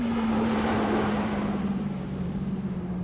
萬里里, Wanli District, New Taipei City - Sandy beach
sound of the waves, At the beach
Zoom H2n MS+XY +Sptial Audio
Wanli District, New Taipei City, Taiwan, 4 August 2016, 10:55